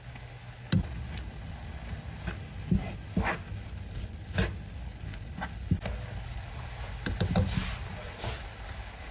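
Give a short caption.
Minced beef and onions sizzling faintly in a frying pan, with scattered clicks and knocks of utensils and containers.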